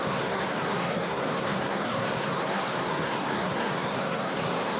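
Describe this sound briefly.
River rapids and a small cascade, brown floodwater rushing and churning over rocks in a steady, unbroken rush of white water.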